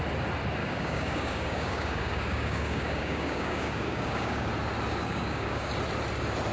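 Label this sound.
water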